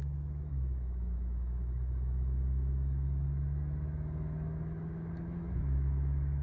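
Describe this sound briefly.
Audi S3 8V's turbocharged 2.0-litre four-cylinder engine and exhaust heard from inside the cabin at low revs, with the exhaust flaps deactivated by coding.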